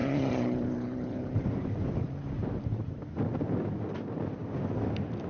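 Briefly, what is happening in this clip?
Rally cars at speed, one after another.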